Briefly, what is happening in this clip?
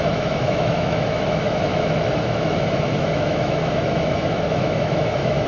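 Steady rumble and low hum of a running diesel vehicle.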